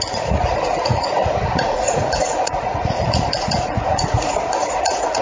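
Oil paint being mixed on a palette: small, irregular clicks and taps of the mixing tool against the palette surface, over a faint steady hum.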